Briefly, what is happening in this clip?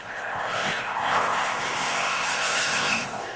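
Yamaha DT 125 two-stroke single-cylinder dirt bike engine revving as it is ridden over rough ground, rising and falling in pitch and growing louder as the bike comes close.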